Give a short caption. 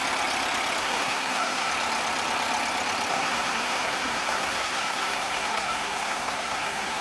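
A 1969 Volkswagen Type 3's air-cooled flat-four engine idling steadily.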